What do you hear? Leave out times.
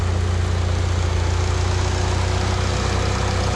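Turbocharged car engine idling steadily: a deep, even running note with no revving.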